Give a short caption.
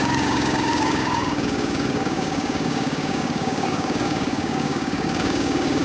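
Aluminium track-maintenance cart running along the rails, its small motor droning steadily.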